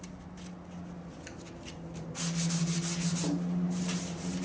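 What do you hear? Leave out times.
Hand-sanding primer-surfacer on a car body panel with a sanding block.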